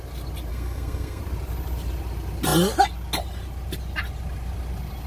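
A man coughing from the burn of very spicy bakso (meatball soup): one loud cough with a rising pitch about two and a half seconds in, followed by a few short, sharp coughs, over a steady low rumble.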